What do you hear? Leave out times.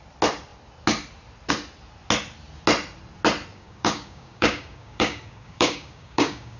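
Khotang Khukuri Handicraft Derringer khukuri blade chopping into an upright stick of wood.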